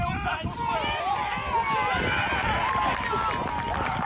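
Several men's voices calling and shouting over one another during open play in a rugby league match, with one voice holding a long call near the end.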